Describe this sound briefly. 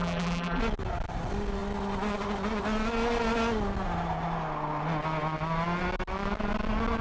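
A 125cc two-stroke gearbox racing kart's engine at racing speed, heard from on board the kart. The engine note keeps rising and falling.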